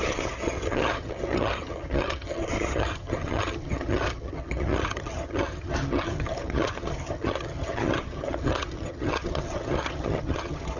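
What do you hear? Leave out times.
Close-miked chewing of a mouthful of dry black sesame seeds: a dense, fast crackle of tiny crunches throughout, with a plastic spoon scraping through the seeds in a metal tray at times.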